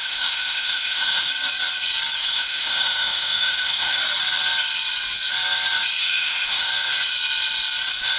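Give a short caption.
Small benchtop bandsaw running, its blade cutting around a teak wheel blank: a steady whine over the hiss of the cut.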